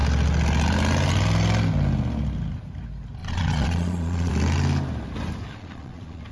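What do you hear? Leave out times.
Lifted pickup truck's engine revving hard in about five long bursts, each climbing and falling in pitch, as its oversized mud tyres churn through deep mud and water and claw up a creek bank.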